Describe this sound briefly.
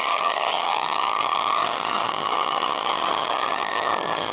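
Brushless electric motor of a ZD Racing Pirates 2 RC truck whining, its pitch climbing and falling over and over as the throttle is worked through the turns.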